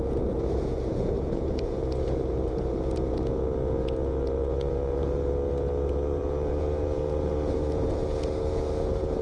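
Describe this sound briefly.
KTM Duke motorcycle engine running through an exhaust with its baffle removed. It holds a steady engine speed.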